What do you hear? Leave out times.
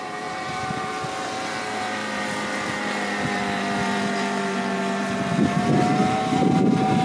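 Sopwith biplane's engine and propeller running steadily overhead, the note drifting slowly in pitch as the plane moves across the sky.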